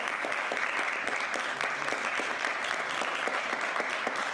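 An audience applauding steadily: a dense patter of many hands clapping.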